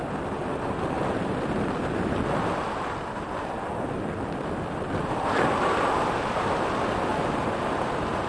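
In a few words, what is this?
wind noise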